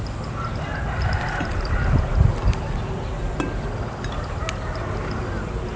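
Light scrapes and clicks of a metal blade cutting grilled squid on a ceramic plate, with a couple of sharp clicks about two and a half and four and a half seconds in, over a steady low rumble of wind on the microphone.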